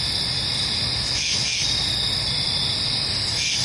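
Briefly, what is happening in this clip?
Night insects: a steady high trill of crickets.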